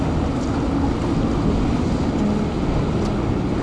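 Boat engine running with the steady wash of waves and water, and some wind on the microphone.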